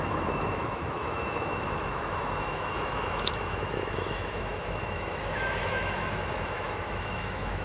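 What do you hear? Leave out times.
Irish Rail Class 071 diesel-electric locomotive, its EMD two-stroke engine running as it slowly shunts spoil wagons, heard at a distance with a faint high steady whine over the rumble.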